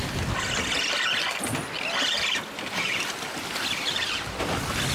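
Wind buffeting the microphone and choppy water slapping against a small boat's hull: a steady low rumble with uneven splashy hiss.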